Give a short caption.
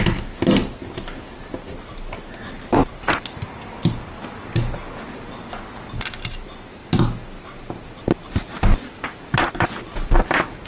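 Metal tweezers clicking and tapping on small LEGO plastic pieces and the tabletop as bricks are picked up and pressed together, with plastic pieces clattering. Irregular sharp clicks with a few louder knocks.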